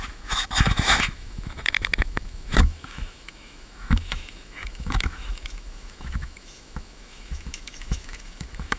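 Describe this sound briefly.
Mountain bike ridden over a dirt pump track, heard from a helmet-mounted camera: a low rumble of tyres on dirt and moving air, with frequent knocks and rattles from the bike over the bumps.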